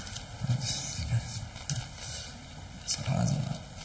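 Handling noise at a wooden lectern: a few sharp knocks and paper rustles as a card and papers are picked up and sorted, with some quiet mumbled speech between them.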